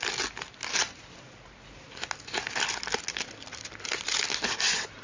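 A shiny Panini Calciatori sticker packet being torn open and crinkled by hand: faint, irregular crackles of the wrapper, with a short pause in the first half.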